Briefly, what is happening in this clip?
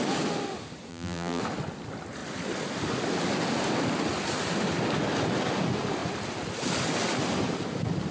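Small sea waves breaking and washing up a sandy shore.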